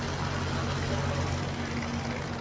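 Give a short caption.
Steady helicopter engine and rotor noise, a continuous low drone with an even hum.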